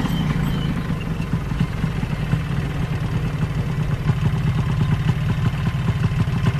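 Quad bike (ATV) engine running steadily at low speed, a low hum with a rapid, even firing patter.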